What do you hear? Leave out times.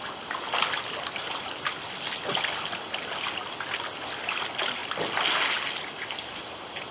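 Pool water splashing and sloshing around a kayak and its wooden Greenland paddle as the paddler capsizes and comes back up in a Greenland roll.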